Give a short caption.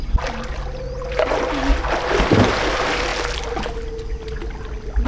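Swimming-pool water splashing and lapping as people swim.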